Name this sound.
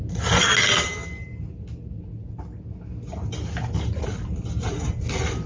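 dog eating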